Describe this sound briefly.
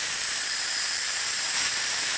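Compressed air hissing out through the open release valve of a lifeboat's air-cylinder line as the system is depressurised, its pressure dropping toward zero.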